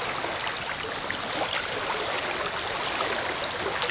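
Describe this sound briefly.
River water rushing steadily over the riverbed, with a few brief splashy knocks.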